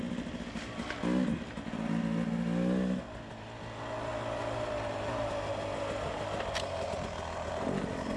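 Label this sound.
motorcycle engine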